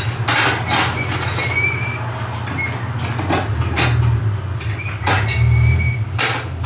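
Thin steel reinforcing rods clanking against a bench-mounted pin jig and a pipe bending bar as they are bent by hand: irregular sharp metal clanks, about one or two a second, over a steady low hum.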